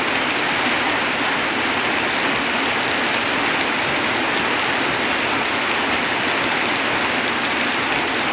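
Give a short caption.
Heavy rain falling steadily on a corrugated tin roof, with runoff pouring off the roof edge.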